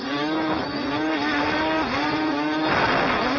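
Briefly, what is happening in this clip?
Quadcopter drone's electric motors and propellers buzzing in flight, the pitch rising and falling again and again as the throttle changes.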